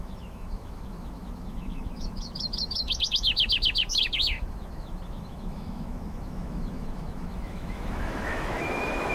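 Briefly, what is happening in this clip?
A songbird singing.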